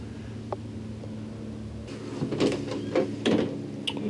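Door being handled in a motorhome bathroom: a small tick about a second in, then a quick run of clicks and knocks in the second half, over a faint steady hum.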